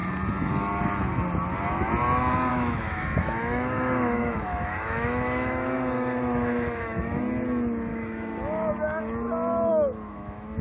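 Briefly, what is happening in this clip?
Snowmobile engines running and revving, loudest early on; later a snowmobile engine's pitch rises and falls repeatedly with the throttle as the sled climbs a steep snow slope.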